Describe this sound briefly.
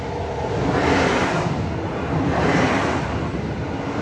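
Electric passenger train passing over a level crossing at speed.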